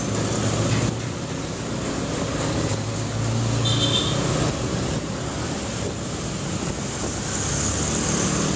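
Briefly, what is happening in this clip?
Motorcycle riding along a road: its engine running, with wind and road noise and the sound of traffic around it.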